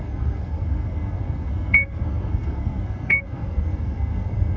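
70mai A200 dashcam's button-press beeps: two short, high beeps a little over a second apart as its menu buttons are pressed, over a steady low rumble.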